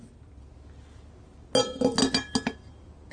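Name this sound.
pouring liquid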